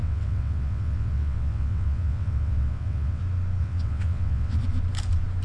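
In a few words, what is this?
hum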